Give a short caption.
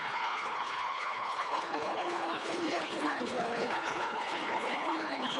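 Spectators' voices in a large, echoing gymnasium: overlapping talk and shouts, with a few brief high-pitched tones.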